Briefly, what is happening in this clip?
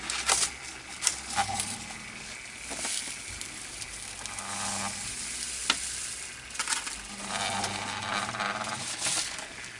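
Chunky glitter spooned from a small plastic cup and sprinkled onto an epoxy-coated tumbler, falling onto paper below in spells of soft noise.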